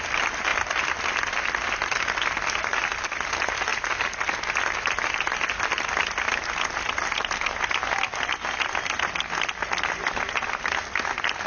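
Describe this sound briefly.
Large crowd applauding steadily, many hands clapping at once.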